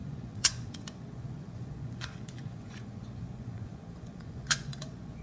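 Leaf shutter of an Argus A Model AF 35mm camera clicking as it is fired at different speeds: a sharp click about half a second in and another about four and a half seconds in, each followed by a couple of lighter clicks, with a fainter click in between.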